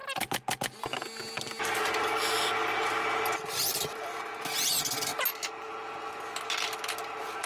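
A few quick knocks, then a drill running steadily, with two short, louder bursts about halfway through as the bit bores a hole through the drywall into the wood blocking behind it for a towel-bar mount.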